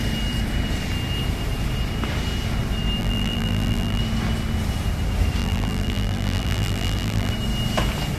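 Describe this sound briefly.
A steady high-pitched tone held without a break, over a low steady rumble.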